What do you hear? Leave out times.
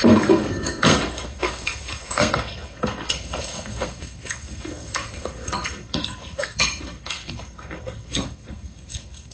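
Eating at a table: chopsticks and spoons clicking and scraping against bowls and a pan, with noodles being slurped.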